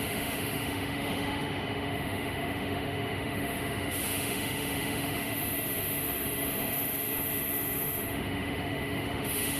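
A ceramic honeycomb extrusion and cutting line running: a steady machine drone with several constant hum tones that holds level throughout.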